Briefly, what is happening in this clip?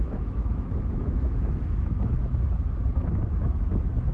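Mazda MX-5's four-cylinder engine running while the roadster is driven with the top down, heard from the open cockpit with wind buffeting the microphone and tyre and road noise. The engine note holds steady for a while.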